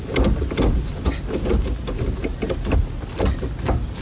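Manual gear lever of a 1999 Honda Civic Si, fitted with a weighted aftermarket shift knob, being moved through the gears: a string of irregular light clicks and knocks as the lever moves through the gate and drops into gear.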